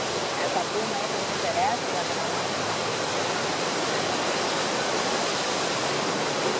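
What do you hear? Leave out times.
Churning whitewater of the Eisbach river standing wave: a loud, steady rush of water, with faint voices underneath.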